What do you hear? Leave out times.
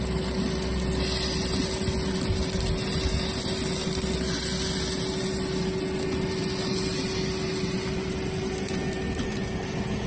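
Propane salamander broiler (JJ George B.B. Prime) running with a steady rushing hiss while steaks sizzle under its burner.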